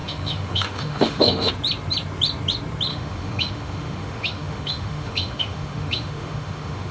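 Hatching chick peeping: a run of short, high cheeps, each falling in pitch, about four a second at first and then sparser, with a brief rustle about a second in.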